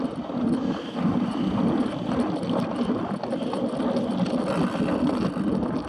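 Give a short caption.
Mountain bike ridden at race speed over dirt and grass tracks: tyres rumbling on the ground and the bike rattling over bumps with many small clicks, with wind buffeting the onboard camera's microphone.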